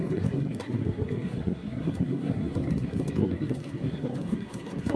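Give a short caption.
Ride noise from the vehicle carrying the camera: a steady low rumble with frequent irregular knocks and rattles as it travels along the road.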